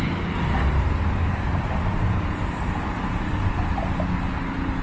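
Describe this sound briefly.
Steady low rumble of road traffic under a broad outdoor hiss: city traffic ambience with no distinct events.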